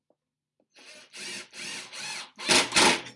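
Cordless drill driving a wood screw into pine. The motor spins up in three short trigger pulses, each rising and falling in pitch, followed by a louder, harsher burst near the end.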